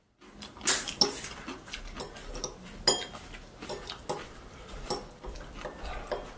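Metal chopsticks clicking and scraping against a ceramic bowl while picking up noodles. The sharp, irregular clicks start about half a second in and come once or twice a second.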